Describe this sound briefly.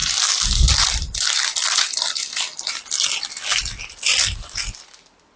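Clear plastic saree packets crinkling and rustling as a packed cotton saree is pulled from a stack and handled, with a few dull bumps.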